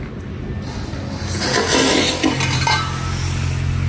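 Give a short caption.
Car wash high-pressure wand spraying water onto a vehicle.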